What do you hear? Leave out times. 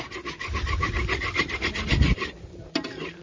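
Metal spatula scraping and stirring thick halwa in a black iron karahi.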